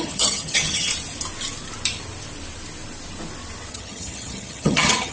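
Raw mutton pieces going into a steel kadai of hot fried masala: a few sharp clatters of pieces and ladle against the pan in the first two seconds, then a faint steady sizzle, with another short clatter about five seconds in.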